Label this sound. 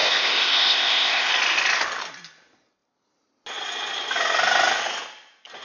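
power tool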